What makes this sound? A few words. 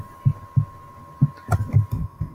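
computer mouse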